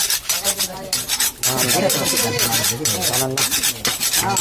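Butcher's knife being sharpened, its steel blade scraped in quick repeated strokes against another metal blade.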